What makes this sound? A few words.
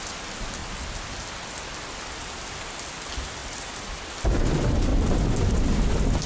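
thunderstorm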